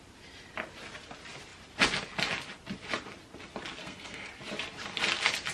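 Clothes and fabric packing cubes rustling and shuffling in a few short spells as they are pressed and pushed into a hard-shell suitcase.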